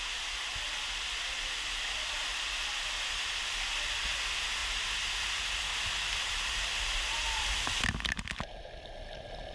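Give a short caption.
Water showering and splashing down into a cave pool, a steady hiss.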